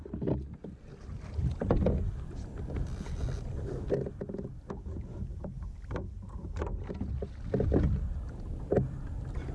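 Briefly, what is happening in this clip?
Wind rumbling on the microphone and water moving against a kayak hull at sea, with scattered knocks.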